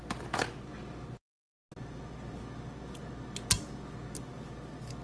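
A few light clicks and taps of cooking utensils against a stainless steel pot, with one sharper knock just before four seconds in. The sound cuts out completely for about half a second around one and a half seconds in.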